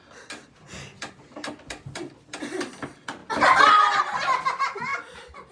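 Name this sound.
toy crank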